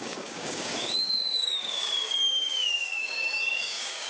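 Castillo fireworks: spark fountains and spinning wheels hissing and crackling. About a second in, a high whistle starts and falls slowly in pitch for nearly three seconds, with a second, fainter whistle near the end.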